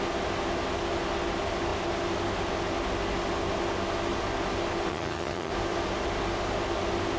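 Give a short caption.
Steady background hiss with a low, constant hum, unchanging throughout, with no distinct sounds standing out.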